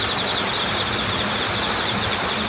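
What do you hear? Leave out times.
Insects trilling steadily in a high, fast-pulsing buzz.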